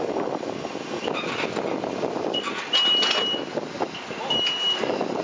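Amphibious rigid inflatable boat running on its own land-drive wheels as it backs off its trailer, a steady mechanical engine noise, with a few short high beeps in the second half like a reversing alarm.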